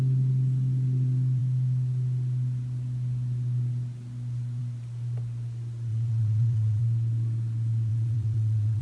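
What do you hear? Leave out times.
De Havilland Canada Dash 8 Q400 turboprop passing high overhead: a steady low drone from its six-bladed propellers.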